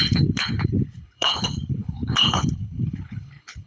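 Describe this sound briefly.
Fired clay bricks dropped onto other bricks, giving about seven sharp, ringing clinks, over a low rumbling noise.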